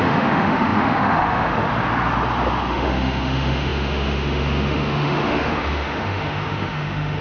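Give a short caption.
Road traffic: several cars passing one after another, each a swelling and fading rush of tyre and engine noise, over a low steady engine hum.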